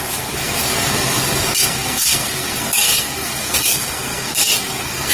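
Metal wok spatula scraping and turning fried rice in a wok: six short scrapes, starting a little under two seconds in and coming about every half to one second, over a steady low hum.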